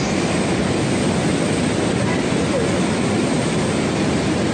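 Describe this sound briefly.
Water pouring over the edge of a low weir: a steady, even rushing.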